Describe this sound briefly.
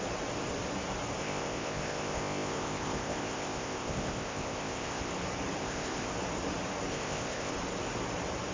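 Ōko Falls, a tall waterfall pouring down a rock face into a plunge pool.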